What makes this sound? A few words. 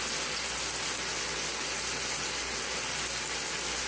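frying pan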